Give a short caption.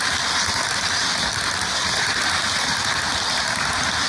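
HO scale GE ES44AC model diesel locomotive running on track with its onboard sound playing: a steady hissing rumble with a fine crackle of clicks.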